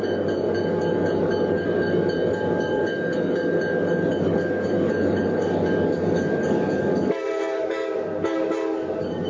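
A train running with a steady rumble. About seven seconds in, a train horn sounds a chord of several notes for about a second and a half, and the rumble drops away while it sounds.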